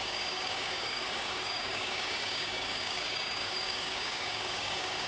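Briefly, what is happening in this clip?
Boeing 747 jet engines running steadily: a high, even whine over a constant rush of noise.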